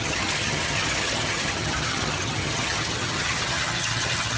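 Steady rain falling on pavement and grass. A low steady hum comes in about three seconds in and continues to the end.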